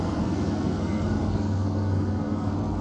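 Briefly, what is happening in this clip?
E-One Hurricane fire truck's diesel engine running with a steady low hum.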